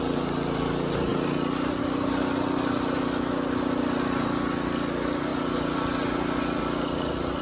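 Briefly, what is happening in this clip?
Harbor Freight Predator 212 single-cylinder engine on a Wheel Horse garden tractor, running steadily as the tractor is driven.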